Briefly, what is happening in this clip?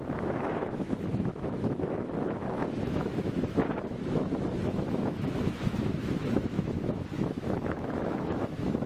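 Wind buffeting the microphone in a steady low rumble, with ocean surf underneath; the wind surges briefly a couple of times.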